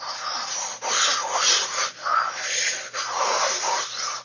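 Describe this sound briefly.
A boy breathing heavily close to the microphone.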